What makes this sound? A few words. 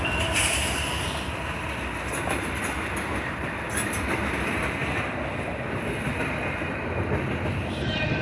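freight train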